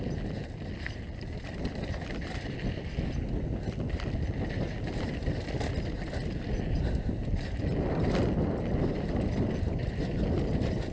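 Mountain bike ridden fast down a dirt trail: wind rushing over the helmet camera's microphone, tyres rolling on dirt and scattered rattles and clicks from the bike. It grows louder about eight seconds in.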